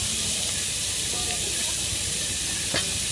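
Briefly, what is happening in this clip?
Thin slices of beef and onion sizzling in a hot sukiyaki pan with a steady hiss while being stirred with wooden chopsticks.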